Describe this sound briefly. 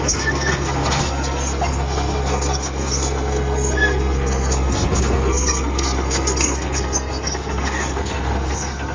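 A D30P bulldozer's diesel engine working steadily under load, with high squeaks and clanks from its tracks.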